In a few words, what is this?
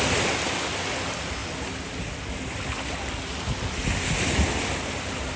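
ocean waves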